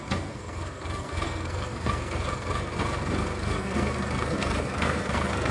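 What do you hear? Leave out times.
Sonalika DI 60 tractor's diesel engine running steadily while pulling a trolley over rough dirt ground.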